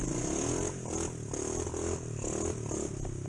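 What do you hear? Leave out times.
ProTork TR100F mini motorcycle engine running close up, revving up and down repeatedly as it is ridden.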